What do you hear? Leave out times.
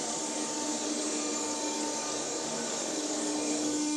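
Motionmaster 5-axis CNC router running, its spindle giving a steady high whine over the hum of the moving axes, with brief dips as the head changes moves.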